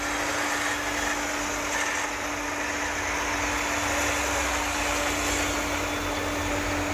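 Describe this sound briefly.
Tractor engines running during maize silage hauling, with several rising whines as tractors pull away and speed up, over a steady hum and a low rumble.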